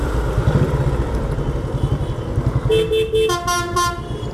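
Motorcycle engine running steadily while riding in heavy road traffic, with vehicle horns honking about three seconds in: one lower horn blast, then a higher horn with several tones in a few short blasts.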